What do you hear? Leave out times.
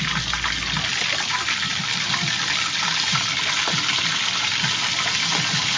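Whole fish frying in hot oil in a wok.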